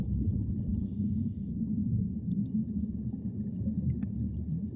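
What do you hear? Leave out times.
Muffled underwater sound heard through a camera housing on a scuba dive: a low rumble of water and divers' exhaled bubbles that swells and fades several times.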